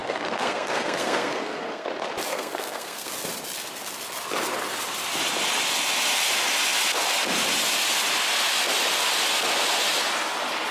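Fireworks going off with dense crackling. From about five seconds in, a ground fountain firework (flower pot) adds a steady spraying hiss under the crackle, which fades near the end.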